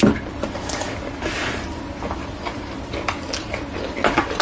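Close-miked eating of crispy fried food: bites and chewing, with one sharp click about a quarter second in and scattered small clicks and rustles, more of them near the end.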